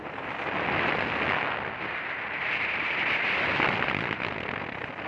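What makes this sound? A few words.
wind noise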